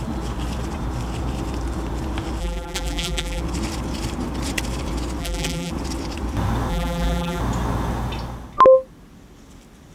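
Light crackling and scattered small clicks of gloved fingers breaking graham-style crackers into pieces over a plastic pudding cup, against a faint steady room hum. Near the end a single short, loud tone sounds, then the sound drops away.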